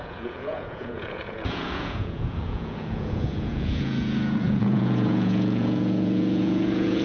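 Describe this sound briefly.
1934 Alfa Romeo P3 Tipo B's supercharged 3.2-litre straight-eight engine accelerating hard. Its pitch rises in long pulls, with short breaks between them.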